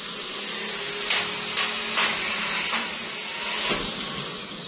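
A steady mechanical hum like a small motor running, with a few sharp knocks between about one and four seconds in.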